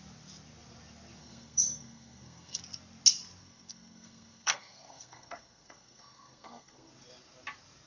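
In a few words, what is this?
hand tools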